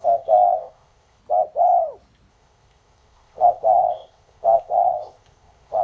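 Caged decoy dove of the small-voiced class cooing about five times, each phrase a short note followed by a longer arched coo, with pauses between. It is a new bird, cooing on its own within minutes of arriving, which the owner takes as a good, passing call.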